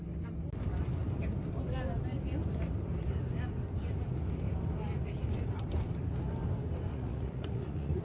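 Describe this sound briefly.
Engine and road noise of a moving bus heard from inside the cabin, a steady low rumble, with faint passenger voices in the background.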